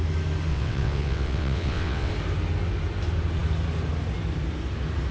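A steady, loud, low mechanical hum with a faint hiss above it, unchanging throughout.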